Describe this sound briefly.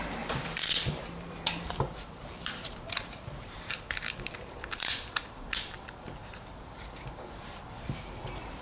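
Scattered clicks and knocks of tools being handled on a wooden table.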